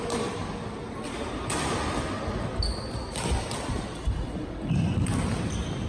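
A badminton rally: sharp strikes of rackets on a shuttlecock and heavy footsteps thudding on the court, the thuds loudest about five seconds in.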